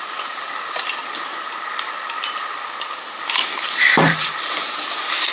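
Paper being handled while a side pocket of a paper mini album is glued and pressed shut: soft rustles and scattered small clicks, busier and louder from about halfway, with one brief louder sound a little after that. A faint steady hum sits underneath.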